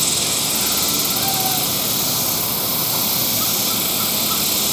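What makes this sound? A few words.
insects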